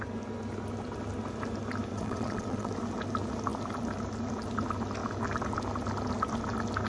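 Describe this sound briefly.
Chicken and tomato sauce for paella bubbling in a shallow paella pan, a dense crackle of small pops that grows steadily louder as the sauce, with white wine just added, comes back to a simmer. A steady low hum runs underneath.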